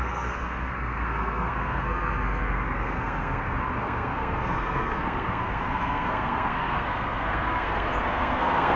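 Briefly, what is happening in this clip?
Garden ambience.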